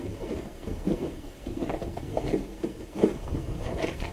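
Footsteps of people running over rubble and gravel, with irregular thumps and scuffs of boots and gear; the sharpest thump comes a little after three seconds in.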